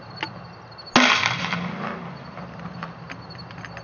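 A single sharp bang from an S-Thunder 40mm gas-charged airsoft grenade shell fired from a grenade launcher to launch a foam ball, about a second in, dying away over about a second. A faint click comes shortly before the shot.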